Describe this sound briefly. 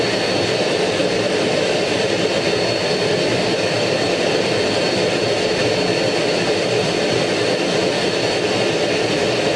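MiG-15UTI two-seat jet's centrifugal-flow turbojet running steadily in flight, heard from a camera on the wing: a steady high whine over a constant rush of noise.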